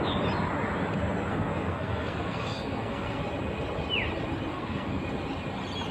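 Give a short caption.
Outdoor traffic ambience: a steady wash of distant road noise that slowly fades.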